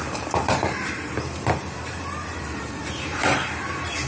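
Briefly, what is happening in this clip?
Cardboard iPhone 6s Plus box being handled as its lid is worked off: a string of light knocks and taps against the table.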